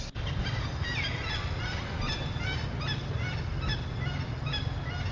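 Many short chirping animal calls, several a second and overlapping, each sliding in pitch, over a steady low rumble. The sound drops out briefly a third of a second in.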